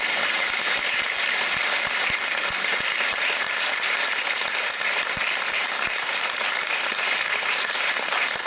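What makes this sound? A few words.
applause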